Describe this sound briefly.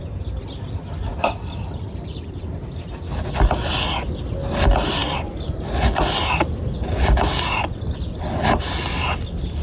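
Kitchen knife cutting peeled eggplant on a wooden cutting board.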